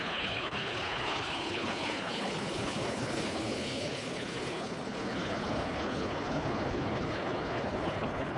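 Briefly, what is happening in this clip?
Airbus A380's four turbofan engines on low final approach, passing overhead.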